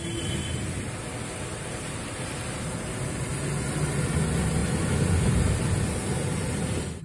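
A fire engine pushes through deep floodwater close by, its heavy engine rumbling under the rush and splash of water thrown up by its wheels. The sound swells as it passes, is loudest in the second half, and cuts off abruptly near the end.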